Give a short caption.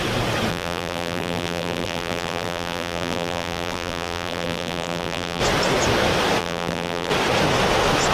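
Ocean surf.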